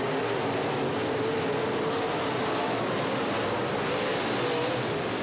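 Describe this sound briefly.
Dirt-track modified race cars' engines running at racing speed: a steady mechanical noise with an engine pitch that wavers up and down as the cars circle.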